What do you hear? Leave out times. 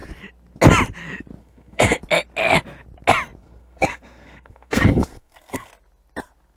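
A person coughing in a long fit.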